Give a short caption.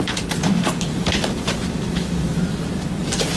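Microfibre cloth wiping and rubbing over a car's alloy wheel and tyre.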